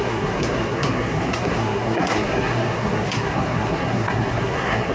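Scattered light metal clicks as a rear wheel is fitted onto a Murray riding mower's axle hub, with one louder clank about two seconds in, over a steady low hum.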